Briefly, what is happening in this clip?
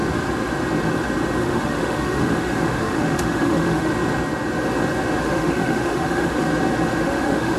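Induced-draft combustion blower of a Snyder General GUA gas furnace running steadily with a mechanical hum, during an ignition trial with the hot surface igniter on.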